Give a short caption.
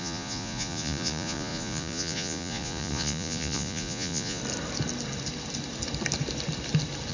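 Two ferrets licking and nibbling at a treat in a hand-held packet: faint, quick, wet licking and smacking clicks.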